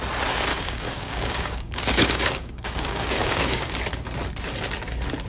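Paper sandwich wrapper crinkling and rustling as a sub is unwrapped by hand, with a couple of brief pauses.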